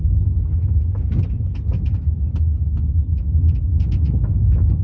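Car driving on a rough dirt track, heard from inside the cabin: a steady low rumble from the engine and tyres, with frequent short knocks and rattles as it goes over the bumps.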